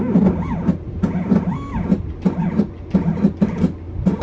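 Stepper motors of a CNC-converted mini mill jogging the table in several short moves, each a whine that rises and then falls in pitch as the motor speeds up and slows down, over a steady low hum.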